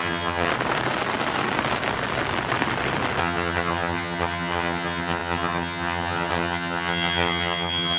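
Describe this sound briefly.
Steady rain falling, an even hiss throughout.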